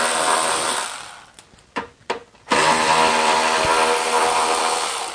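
Cordless electric ratchet running in two runs of about two seconds each, spinning out 8 mm fasteners from a plastic underbody shield. The motor whine winds down at the end of each run, with a couple of clicks between them.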